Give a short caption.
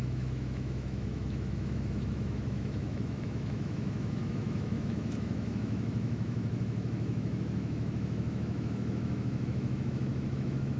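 Semi truck's engine droning steadily, with road noise, heard from inside the cab while cruising on the highway.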